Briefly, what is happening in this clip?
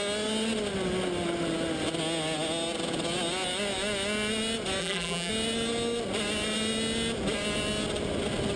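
125 cc two-stroke shifter kart engine at racing speed, heard from on board, its pitch rising and falling again and again as it accelerates, shifts gear and slows for corners.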